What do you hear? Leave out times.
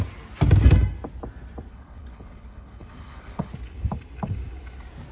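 Carpeted boot floor panel of a hatchback handled by its pull handle.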